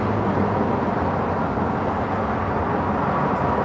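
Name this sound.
ambient noise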